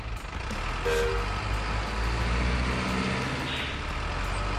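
Heavy truck engine sound running steadily at a low drone, with a brief two-note tone about a second in and a short hiss near the end.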